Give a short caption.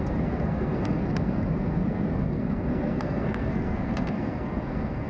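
Airbus A320 landing rollout heard inside the cabin.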